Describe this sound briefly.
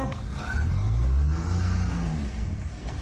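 Motor vehicle engine running.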